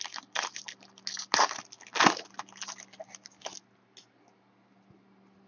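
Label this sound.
card pack wrapper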